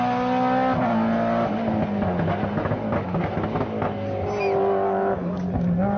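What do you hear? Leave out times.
Rally car engines at competition speed on a tarmac stage, the revs rising and falling over and over through gear changes and braking.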